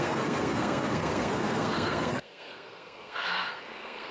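Rushing mountain river, a steady hiss of water that cuts off suddenly about two and a half seconds in. After that it is much quieter, with one heavy panting breath about a second later from someone climbing a steep slope.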